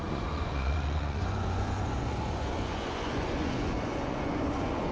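Steady rushing road and traffic noise heard from a bicycle riding along a busy city street among cars.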